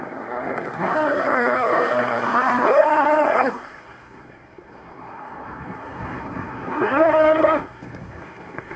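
Electric motors of a radio-controlled powerboat whining under throttle. The pitch climbs and then drops as the throttle is eased about four seconds in. A second short burst about seven seconds in rises and falls again, with a quieter whine in between.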